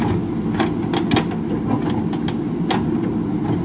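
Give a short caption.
JCB backhoe loader's diesel engine running steadily under load as the backhoe digs, with repeated knocks and clatter of the bucket in rocky soil and stones.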